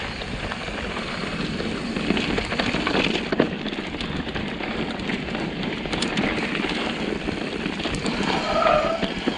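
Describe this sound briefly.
Mountain bike descending a steep, rocky, loose dirt trail: tyres rolling and skidding over dirt and rock, the bike's frame and chain rattling over the bumps, with wind buffeting the microphone at times.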